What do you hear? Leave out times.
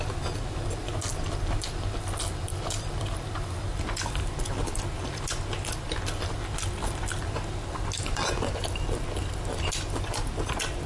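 Spoon and fork clinking and scraping on a plate, mixed with chewing: frequent short clicks through the whole stretch, over a steady low hum.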